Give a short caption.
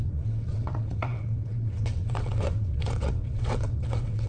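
Shampoo lather being scrubbed through wet coily hair and scalp with gloved fingers and a scalp brush: short, scratchy, crackling scrubbing strokes over a steady low hum.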